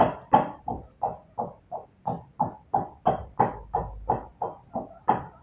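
Guinea pigs squeaking in a steady run of short calls, about three a second.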